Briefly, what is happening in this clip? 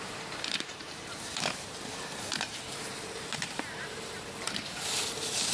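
Slalom gate poles being struck as a skier runs the course on a dry ski slope.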